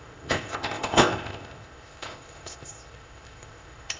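Knocking and rustling handling noise, a dense burst about a second in, then single sharp clicks a little after two seconds and near the end.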